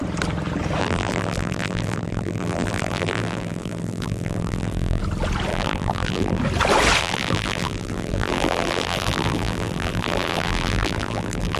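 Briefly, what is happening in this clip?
A boat's engine hums steadily.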